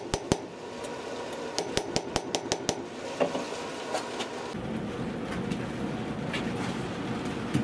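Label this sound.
hammer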